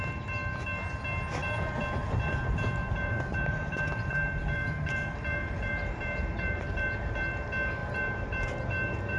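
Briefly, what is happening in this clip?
Railroad grade-crossing warning bell ringing steadily.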